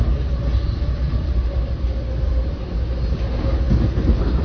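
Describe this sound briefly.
Inside an NJ Transit Multilevel passenger coach at speed: a steady low rumble of wheels on rail with a few scattered clicks.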